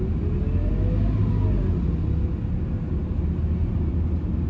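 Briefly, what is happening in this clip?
Scania K230UB Euro 5 city bus under way, heard from inside the passenger cabin: the five-cylinder diesel engine drones steadily, its note rising and falling as the bus speeds up and eases off, over road and tyre noise.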